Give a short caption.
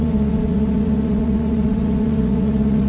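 Steady hum with several even overtones over a light hiss, unchanging in pitch and level throughout.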